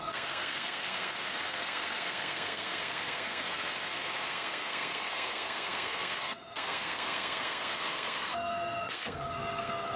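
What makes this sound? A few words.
minigun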